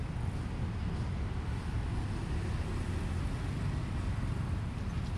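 Steady street traffic noise from passing motorbikes and cars, with a heavy low rumble.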